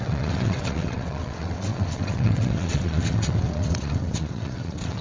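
Wind buffeting a phone microphone while riding a bicycle: a low, uneven rumble that swells about halfway through, with faint light ticks.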